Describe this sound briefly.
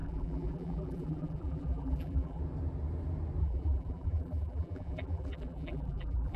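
Steady low rumble of a truck's engine heard from inside the cab while driving in traffic, the engine note shifting a little now and then.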